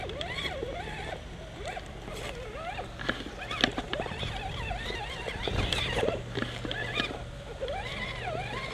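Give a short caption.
Electric RC rock crawler's motor and drivetrain whining, the pitch rising and falling as the throttle is worked while the truck crawls over loose boards and rocks, with scattered knocks and clatter of the tyres and chassis on the obstacles.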